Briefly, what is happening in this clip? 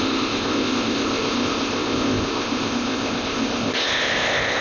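Belt grinder running steadily.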